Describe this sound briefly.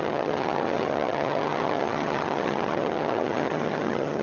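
Rough storm surf breaking and washing up a sandy beach in strong wind: a steady, dense rush of breaking waves and wind.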